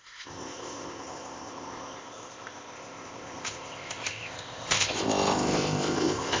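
Outdoor ambience with a steady, thin, high drone of insects, a few sharp clicks, then a sudden loud rustling rush about four and a half seconds in that carries on to the end.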